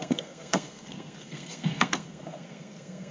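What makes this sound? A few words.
rope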